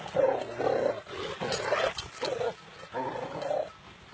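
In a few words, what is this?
dog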